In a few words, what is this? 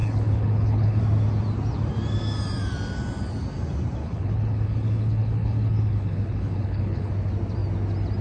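outdoor ambience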